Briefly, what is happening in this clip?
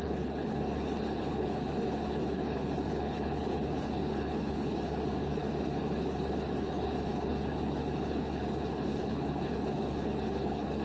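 Tecnam P2002 Sierra's Rotax 912 four-cylinder engine and propeller droning steadily in flight, heard from inside the cockpit with the hiss of airflow.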